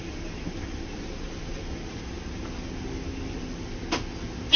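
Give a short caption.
Inside the cabin of an MAN Lion's City articulated bus with a biogas engine pulling away: a steady low engine drone under road noise.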